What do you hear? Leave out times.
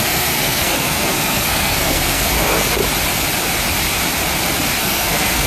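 Waterfall with a heavy flow pouring onto rocks: a steady, even rush of falling water.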